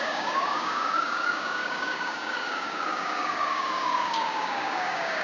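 Distant siren of an LAFD rescue ambulance in a slow wail, over the hum of traffic. The pitch dips just after the start, climbs slowly to a peak about one and a half seconds in, then sinks slowly until near the end.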